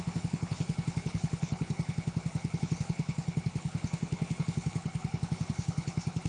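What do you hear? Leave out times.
Yamaha Mio Sporty scooter's single-cylinder four-stroke engine heard through an ORB aftermarket "chicken pipe" muffler packed with steel wool instead of fiberglass.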